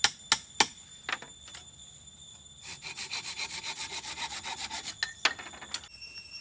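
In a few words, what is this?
saw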